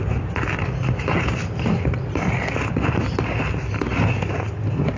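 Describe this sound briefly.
A silicone spatula stirs a thick paste of toothpaste and powder and scrapes it round a plastic cup. It makes a run of irregular scrapes and sticky clicks.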